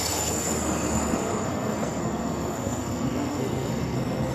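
A train running out of sight: a steady rushing rail noise with a thin high-pitched whine over it, and a low hum that fades out about one and a half seconds in.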